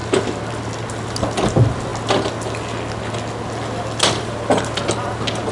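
The rescue boat's engine running with a steady low hum. Scattered sharp knocks and clatter sound over it, the loudest about one and a half seconds in and again about four seconds in.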